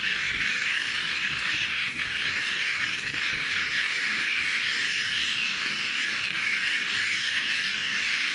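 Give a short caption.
Riding noise from a moving motorcycle, recorded by an action camera mounted on the bike: a steady rush of wind and road noise with the engine running underneath.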